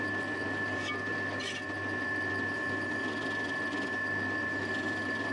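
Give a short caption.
Bench drilling machine running steadily, a constant high whine over a low hum, with a few faint ticks.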